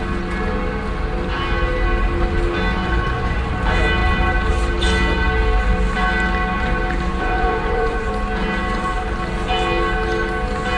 cologne, main station, vorplatz, mittagsglocken
soundmap nrw - social ambiences and topographic field recordings